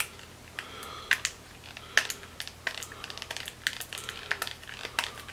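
Irregular crinkling and sharp clicks of a new cosmetic's packaging being worked open by hand; the packaging is hard to get into.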